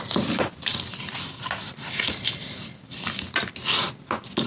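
Bone folder rubbed along the score lines of a sheet of cardstock, burnishing the folds: a series of short, irregular scraping strokes.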